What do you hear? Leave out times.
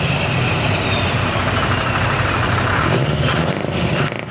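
Scania V8 truck engine with an open exhaust pipe running.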